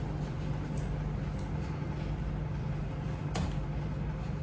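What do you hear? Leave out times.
Steady low hum of room noise.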